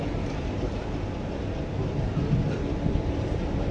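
Steady low rumble of a large, crowded event hall, with no clear voice standing out.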